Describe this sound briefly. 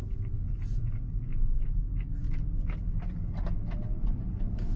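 Low road and tyre rumble inside the cabin of a Tesla Model X, an electric car, rolling along a country lane, with scattered faint ticks and a faint whine that glides in pitch.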